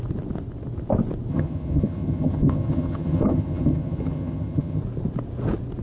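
Close handling noises as leather motorcycle gloves are laid on the seat and sunglasses are handled: soft rustles and a few sharp knocks, the loudest about three seconds in, over a low steady hum.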